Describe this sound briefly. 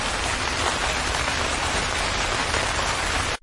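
Steady rain falling on leafy trees, an even hiss with faint individual drops.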